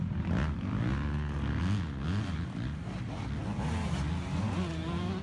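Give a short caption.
Several off-road dirt bike engines revving as riders pass, rising and falling in pitch as they accelerate and shift, with engines overlapping.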